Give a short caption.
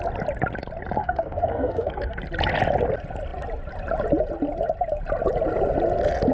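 Water gurgling and sloshing around an action camera held under the sea surface beside a boat, over the steady low rumble of the boat's outboard motor.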